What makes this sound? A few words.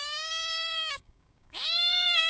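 cat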